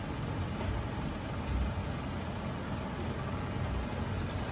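A steady low rumble of background noise.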